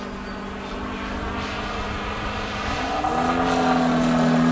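Radio-controlled aerobatic model airplane's engine and propeller droning steadily. About three seconds in, the pitch rises and the sound grows louder.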